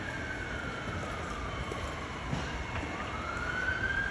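Emergency vehicle siren wailing: one tone that falls slowly for about three seconds, then climbs back up again.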